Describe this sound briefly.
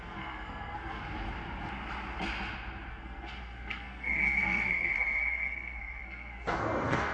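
Hockey game sound at rinkside: skates scraping the ice with sharp clacks of sticks and puck.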